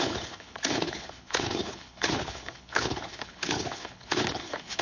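Two-stroke Stihl chainsaw being pull-started over and over, about eight quick pulls of the recoil starter cord at a steady rhythm. The engine turns over without catching: a cold saw that has sat all winter.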